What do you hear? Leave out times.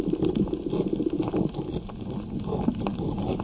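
Underwater reef sound heard through a camera housing: a steady, muffled rumble of moving water, scattered with many small clicks and crackles.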